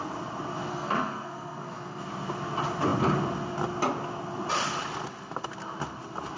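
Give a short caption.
Factory machinery running under a steady hum, with many short clicks and knocks as molded yellow plastic parts are handled and knocked against the workbench.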